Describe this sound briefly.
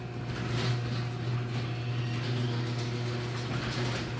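Electric garage door opener raising a single-car sectional garage door: a steady motor hum with rattling and clicking as the door rolls up its tracks.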